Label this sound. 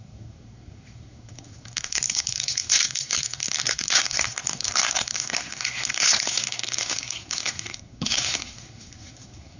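booster pack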